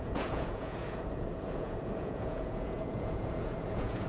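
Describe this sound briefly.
Toronto subway train running at speed through a tunnel, heard from inside the leading car: a steady rumble of wheels on rail with a steady hum, and scattered sharp clicks from the wheels over rail joints.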